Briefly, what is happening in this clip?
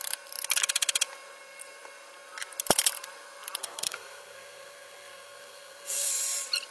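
Hand chisel and gouge cutting into wood, pushed by hand. The strokes come as irregular bursts of short scraping cuts, with a few sharp clicks of the tool.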